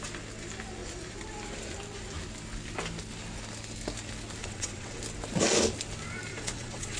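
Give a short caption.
Egg omelette sizzling in oil in a kadai on a gas stove.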